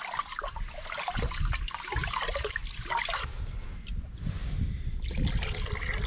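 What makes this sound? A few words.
water pouring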